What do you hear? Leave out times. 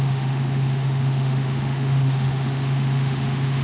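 Combine harvester cutting and threshing wheat: a steady deep engine drone with machinery noise above it, growing gradually louder as the machine comes closer.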